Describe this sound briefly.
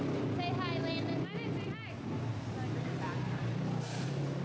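Steady drone of dirt bike engines running.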